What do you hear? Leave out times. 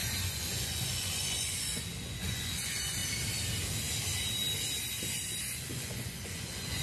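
Freight train's intermodal container cars rolling past, wheels squealing with steady high-pitched tones over a low rumble of the cars, with a few brief knocks spread through.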